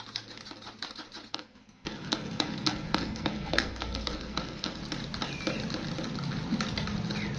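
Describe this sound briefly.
A spoon stirring sugar into a jug of fresh orange juice, clinking against the sides in a fast, steady run of small clicks.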